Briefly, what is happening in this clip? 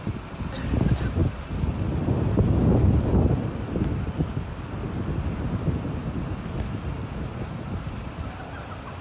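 City street traffic noise.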